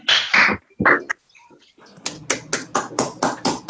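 A single person clapping, evenly spaced claps about five a second, starting about two seconds in. A few short loud sounds come before the claps, near the start.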